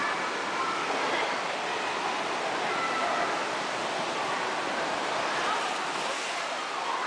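Steady rush of water pouring out of a tube water slide into its splash pool. About five and a half seconds in, a rider shoots out of the tube and splashes into the water.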